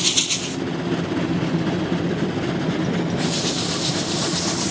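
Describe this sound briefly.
Train of the C56 160 steam locomotive and an electric locomotive passing, with steam hissing and wheels clattering over rail joints.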